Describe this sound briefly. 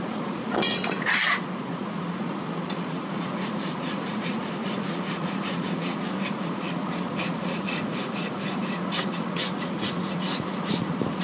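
Farrier's hand tools working on a draft horse's hoof.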